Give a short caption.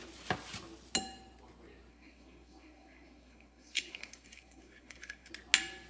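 Eggs cracked one after another against a ceramic bowl: about fifteen sharp taps at irregular intervals, each with a short ringing of the bowl.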